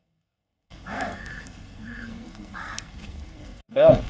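A bird calling outdoors, three or four short calls, starting about a second in after a near-silent opening.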